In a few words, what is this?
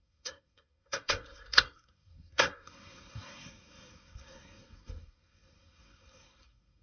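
cookware handling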